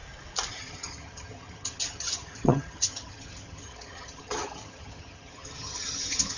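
Plastic-foil wrapper of a trading card pack crinkling as it is torn open, then cards rubbing and clicking in hands: a string of short, sharp crackles, with a longer rustle about five and a half seconds in.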